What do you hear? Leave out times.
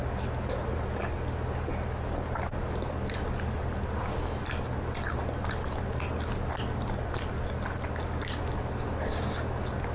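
Close-miked chewing of a mouthful of paratha and egg-stuffed capsicum: many soft, wet clicks and smacks of the mouth working through the food. A steady low hum runs underneath.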